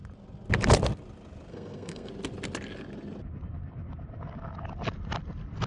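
A car tyre rolls over plastic cups filled with coloured jelly. There is a loud crack of breaking plastic about half a second in, then smaller crackles and squelches, over the low rumble of the slow-moving car.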